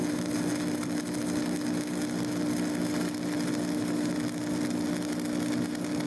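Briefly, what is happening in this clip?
Stick-welding arc from a Longevity Migweld 250 MP in stick mode, crackling and sputtering steadily as a rod burns along a bead, with a steady low hum underneath.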